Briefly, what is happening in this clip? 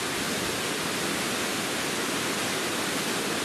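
Sea water rushing past a moving cruise ship's hull: a steady, even hiss with no separate wave breaks, growing slightly louder.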